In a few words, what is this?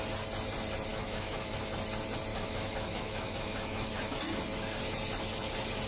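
sheep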